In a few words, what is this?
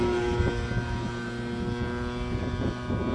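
propeller airplane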